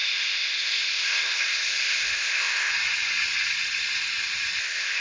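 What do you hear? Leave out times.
Compressed air hissing steadily out of a truck's rear air-spring suspension (bellows-type air bags) as it is exhausted, the back end settling down onto its bump stops.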